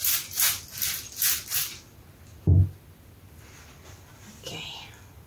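Trigger spray bottle squirting water onto a paper towel to dampen it: about eight quick hissing squirts, roughly three a second, stopping before the middle.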